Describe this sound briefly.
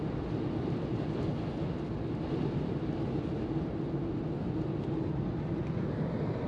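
Steady driving noise inside a car's cabin on a wet road: the engine drones and the tyres hiss on the rain-soaked pavement, holding an even level throughout.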